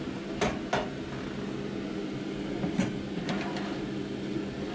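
Metal clanks and ticks from an RV range oven as its door is open and a sheet pan of granola is pulled out on the rack: two sharp clanks about half a second in, a louder one past the middle, then a few lighter ticks, over a steady low hum.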